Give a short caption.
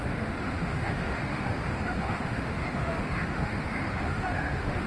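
Floodwater rushing down a rocky waterfall channel, a steady heavy torrent, with people's voices faintly over it.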